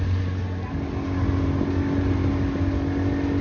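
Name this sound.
boat engine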